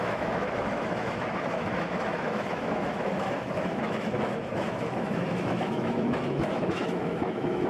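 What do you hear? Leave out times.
Street traffic at a tram junction: a W class tram rolls across the intersection while vans and cars pass, with several engine notes rising in pitch as vehicles pull away.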